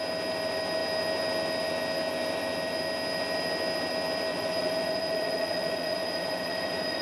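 Steady drone of a helicopter in flight: a rushing noise with constant whining tones over it, unchanging throughout.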